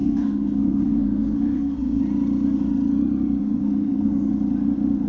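Vehicle engine running steadily at a constant pitch, a loud even drone with no revving or limiter cuts.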